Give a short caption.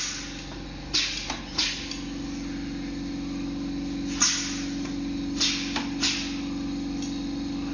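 Automatic glue dispensing machine running with a steady hum.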